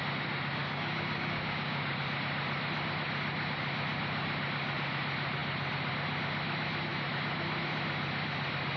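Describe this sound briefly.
An engine idling steadily, an even hum that holds the same speed throughout.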